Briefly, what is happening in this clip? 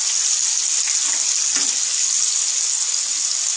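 Breaded chicken pieces deep-frying in hot oil in a kadai, a steady sizzling hiss while they cook through on a low flame before turning brown.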